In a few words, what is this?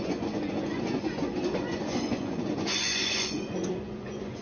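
train wheels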